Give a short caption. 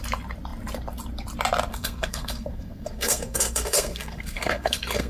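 A Jindo-mix dog chewing, with irregular crunches and bites, over a steady low hum.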